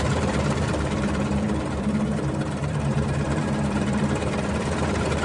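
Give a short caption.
Radial piston engines of propeller fighter planes running on the ground at idle and taxi, a steady pulsing rumble.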